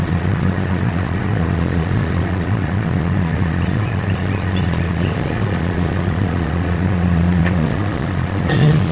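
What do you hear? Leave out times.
Steady low hum of an idling engine, with faint short high chirps over it.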